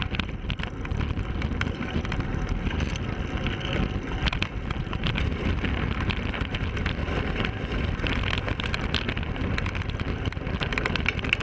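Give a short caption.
Wind buffeting a handlebar-mounted camera's microphone, mixed with the rattle and clicking of a bicycle running over a rough dirt trail.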